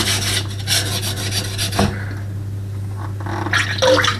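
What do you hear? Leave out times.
Chef's knife edge rasping across a coarse 800-grit JNS water stone in quick strokes, setting the initial bevel; the coarse stone cuts fast.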